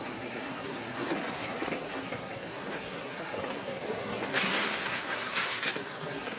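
Wheels of a Coleman rolling cooler rumbling and clacking steadily over stone paving tiles as it is pulled along. A louder burst of hiss comes in about four seconds in and lasts over a second.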